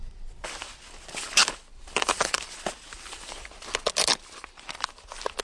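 A level 3A soft body armour vest being handled and pulled open by hand: its fabric carrier and the covered panels inside crackle and crinkle in irregular short rasps.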